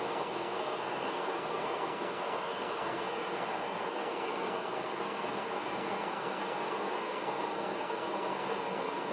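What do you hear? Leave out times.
Small jet engine running loudly and continuously.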